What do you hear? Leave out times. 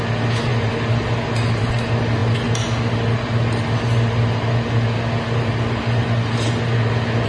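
Steady low hum of a running appliance or motor, with a few light clinks of a spoon and fork against a plate and bowl.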